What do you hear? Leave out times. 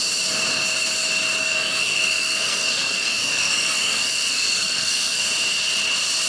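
F-16 fighter jet engine idling with a steady high whine over a rushing roar.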